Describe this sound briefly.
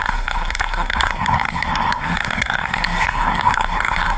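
Polaris RZR 800 side-by-side's twin-cylinder engine running steadily while driving down a rough track, heard close from the hood, with constant rattling and clatter throughout.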